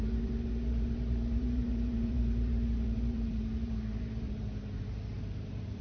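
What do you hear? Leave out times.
Four-wheel-drive vehicle engine running steadily on a trail climb, a low drone that swells slightly a couple of times.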